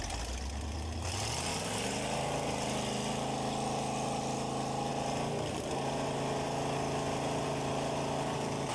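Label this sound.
combine engine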